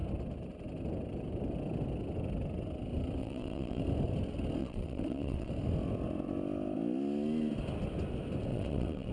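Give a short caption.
Husqvarna dirt bike engine running under changing throttle, revving up and down while riding over rough ground.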